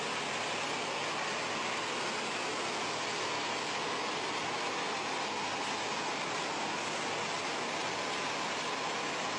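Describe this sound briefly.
Steady mechanical noise with a low hum from the machines of a french fries processing line running: conveyors and processing equipment.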